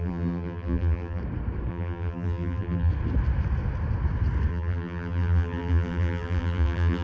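Jet airliner coming in to land, a steady low rumble of engine noise with a hiss above it; it cuts off suddenly near the end.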